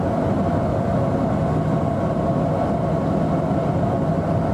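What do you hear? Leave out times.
Cabin drone of a de Havilland Twin Otter's two PT6A turboprop engines and propellers in cruise flight: a loud, constant roar with a low hum and a higher steady tone held at unchanging pitch.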